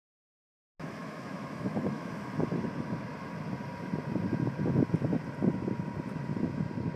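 Starting about a second in, wind buffets the microphone in irregular gusts over the steady hum of a distant motorboat crossing the river, with a faint high tone held throughout.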